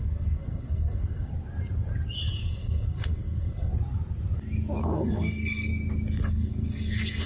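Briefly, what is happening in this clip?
Outdoor forest ambience: a steady low rumble with a few faint clicks.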